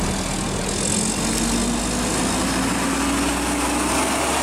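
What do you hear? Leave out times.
Diesel engine of a Mack MR rear-load garbage truck revving up under load as the McNeilus packer runs.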